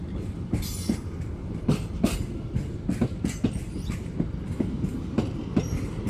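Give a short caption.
Narrow-gauge railway carriages rolling past over a low rumble, their wheels clacking over the rail joints in a steady, uneven run of knocks.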